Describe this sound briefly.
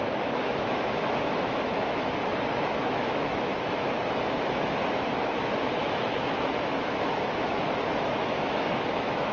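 Steady running noise inside an N700 series 8000 Shinkansen car, an even rush of air and rolling noise with no change in level.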